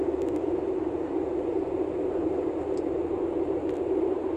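Steady engine and airflow noise of an Airbus A320 airliner, heard from inside the passenger cabin during the descent to land: a constant, even hum.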